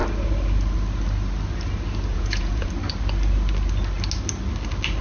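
Sunflower oil pouring in a thin stream onto raw chicken and herbs in a pot: faint wet squishing and dripping with scattered small clicks, one just after the start and one near the end.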